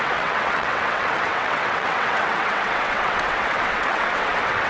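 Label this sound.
crowd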